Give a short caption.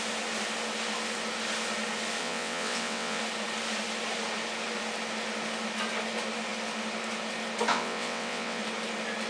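Steady low mechanical hum with an even hiss, as of aquarium equipment running, with a couple of faint clicks.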